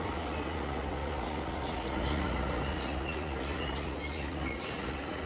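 Goods truck's engine running as it pulls away at low speed: a steady low rumble that swells slightly about halfway through.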